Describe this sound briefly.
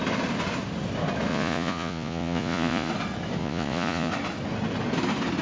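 Loud freight train of covered hopper cars passing.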